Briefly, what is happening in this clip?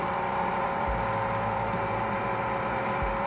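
High-pressure sewer jetter's engine and pump running steadily under load while its hose is worked through a clogged drain line. Its low drone drops out and comes back a few times.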